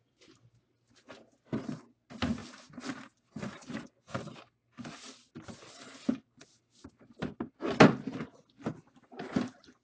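A run of short rustling, scraping and knocking handling noises, like packaging and boxes being moved and opened, with the loudest knock about eight seconds in.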